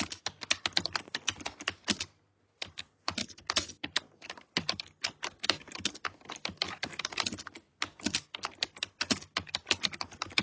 Sound effects > Objects / House appliances
CMPTKey Cinematis RandomFoleyVol5 Peripherals Keyboard Generic Typing Normal
Steady, rhythmic typing with clear mechanical clicks. This is one of the several freebies from my Random Foley | Vol.5 | Peripherals | Freebie pack.
clicks, foley, keyboard, keystrokes, mechanical, neutral, peripheral, rhythmic, steady, typing